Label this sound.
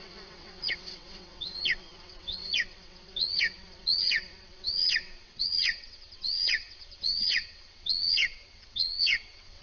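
eagle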